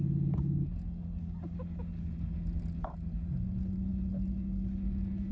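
Demon-swapped Jeep Wrangler's supercharged Hemi V8 running as the Jeep drives, a steady engine drone heard inside the cabin. The pitch drops suddenly about half a second in, then steps up slightly a few seconds later.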